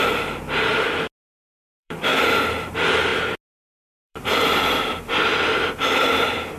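A person breathing hard in gasps: three runs of sharp in-and-out breaths, with dead silence between them.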